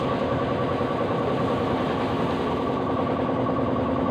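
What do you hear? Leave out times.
Pressure washer running steadily while spraying water into a car's engine bay: a constant motor hum under the hiss of the spray.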